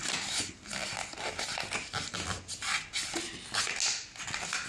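Sheet of paper being opened up and folded by hand, rustling and crinkling in short irregular crackles, the sharpest about four seconds in.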